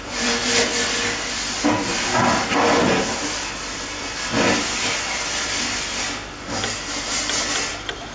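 Kitchen knife cutting through a roll of yeast dough on a wooden table: a few short scraping cuts, the loudest about two and a half seconds in.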